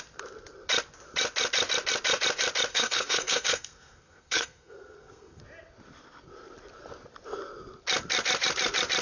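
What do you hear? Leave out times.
Airsoft rifle firing rapid full-auto bursts: three long strings of sharp, evenly spaced shots, with a single shot after each of the first two.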